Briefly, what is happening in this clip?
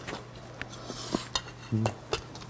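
Metal chopsticks clicking and scraping against a stainless steel bowl while eating, a dozen or so light, irregular clinks.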